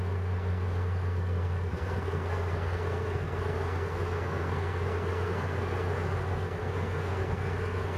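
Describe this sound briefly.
Steady engine and tyre noise inside a moving car's cabin: a constant low hum with road hiss that holds even throughout.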